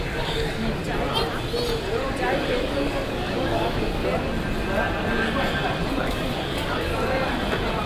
dubai, airport, transportation belt
gliding on a people transportation belt at dubai airport inside a reflective hall among hundres of travellers coming from all kind of countries
international soundmap - social ambiences and topographic field recordings
14 February 2011, 11:48